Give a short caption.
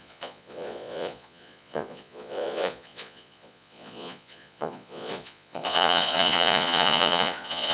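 Hand woodworking on a chisel handle.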